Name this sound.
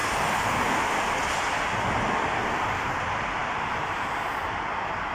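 tunnel ambience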